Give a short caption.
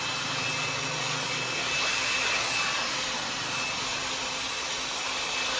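FEG EG103 600 W electric dust blower running flat out with a steady high whine and a rush of air, blowing dust out of an evaporative air cooler's grille.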